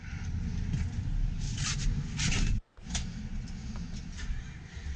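Farm tractor engine running with a steady low rumble, a loud single knock about two seconds in, then a brief dropout and a few light clicks.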